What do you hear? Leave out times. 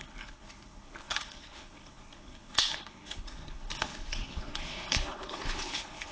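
Small cardboard candy boxes being opened and handled on a table: irregular clicks, taps and crinkling of cardboard as the boxes are pulled open and the hard candy sticks are taken out.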